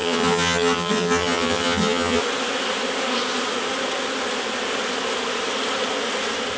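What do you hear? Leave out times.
Honey bees buzzing steadily in a crowd around their nucleus box.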